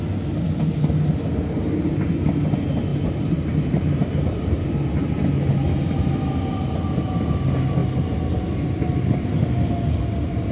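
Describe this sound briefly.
S-Bahn electric multiple units (DB class 442 Talent 2) running past at close range, with a steady rumble of wheels on rail.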